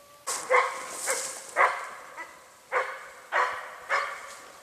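Weimaraner barking repeatedly: about eight sharp barks, roughly two a second.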